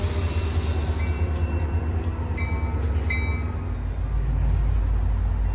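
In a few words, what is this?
train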